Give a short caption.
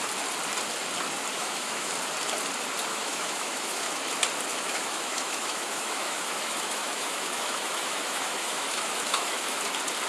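Steady heavy rain of a thunderstorm falling on leaves and surfaces.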